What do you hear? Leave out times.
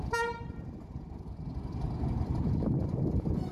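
Class 31 diesel locomotive's English Electric V12 engine rumbling as it runs slowly toward the platform.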